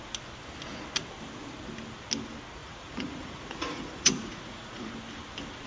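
A handful of light, irregular clicks as a bolt-type battery terminal clamp on the end of a cable is handled and fitted, the loudest about four seconds in.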